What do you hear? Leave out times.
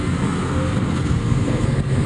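A boat's engine running under way, with wind and water noise.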